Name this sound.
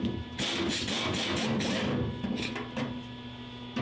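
impact gun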